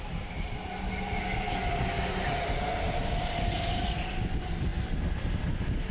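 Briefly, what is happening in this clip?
Several racing go-karts' engines running around the track, their pitch rising and falling as they accelerate, lift off for corners and pass by.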